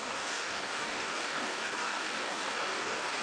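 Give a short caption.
Steady rushing noise, like running water or hiss.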